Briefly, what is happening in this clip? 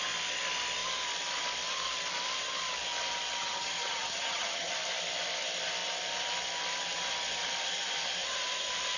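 Dancing robot toy run at overvoltage from a bench power supply, giving out a loud harsh buzz.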